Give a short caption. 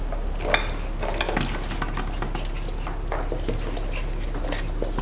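Cavalier King Charles Spaniel puppies playing on a wooden floor: a busy scatter of claw clicks and light knocks against plastic toys, with the odd small puppy noise.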